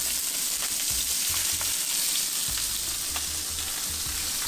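Mahi-mahi fillet frying in a hot pan: a steady sizzling hiss with scattered faint crackles.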